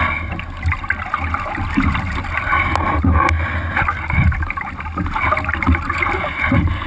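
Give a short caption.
Lake water slapping and gurgling against the hull of a Sunfish sailboat under sail, heard from a camera mounted on its deck: an irregular run of small splashes and hollow knocks.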